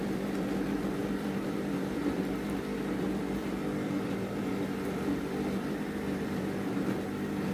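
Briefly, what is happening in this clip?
Meat deep-frying in a pot of hot oil, a steady sizzle and bubbling, over a loud, steady machine hum.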